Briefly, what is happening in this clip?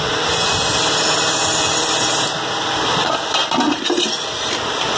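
Aluminium pressure cooker lid being handled and turned over, with scattered knocks and clatter of metal.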